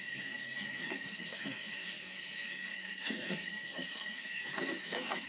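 Steady, high-pitched chorus of night insects, with a few soft clicks from eating and handling dishes at the table.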